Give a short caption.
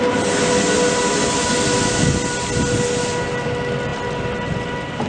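VR Sr2 electric locomotive running, with a steady whine made of several held tones over a low rumble.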